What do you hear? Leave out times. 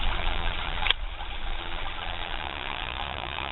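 Small mountain stream trickling over rocks and spilling into a rock pool, a steady rushing hiss.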